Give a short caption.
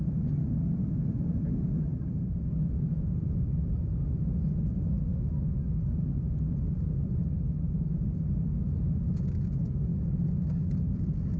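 Steady low rumble of engine and airflow noise in the passenger cabin of an Airbus A330-200 airliner on its approach to land.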